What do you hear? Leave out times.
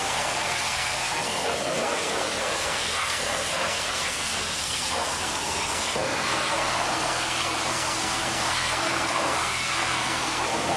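Pressure washer jet spraying water onto bare aluminium engine cases.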